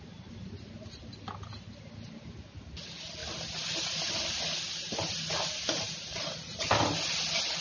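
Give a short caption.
Spice paste frying in hot mustard oil in a kadhai while a metal spoon stirs it. There are a few light spoon clicks.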